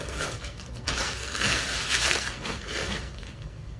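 Packaging crinkling and rustling as it is handled, in uneven bouts that are loudest about two seconds in.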